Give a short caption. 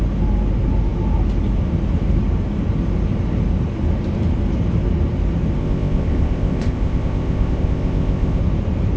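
VIRM double-deck electric intercity train running at line speed, a steady rumble of wheels on the rails heard inside the driver's cab, with a faint steady hum underneath.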